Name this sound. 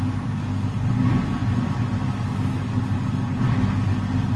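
motor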